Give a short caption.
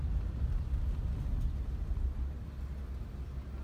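Steady low rumble of engine and road noise heard inside a car moving slowly in city traffic.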